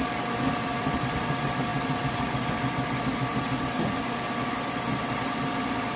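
FlashForge Adventurer 5M Pro 3D printer running mid-print: a steady whir with a couple of steady whining tones over an uneven low rumble, its fans and motors working as the print head makes small moves.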